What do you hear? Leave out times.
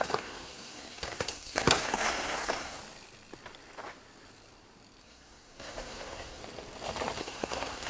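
Mountain bike riding over a dirt and leaf-litter forest trail: tyres rolling on the ground with irregular rattles and clicks from the bike, rising and falling as the rider passes.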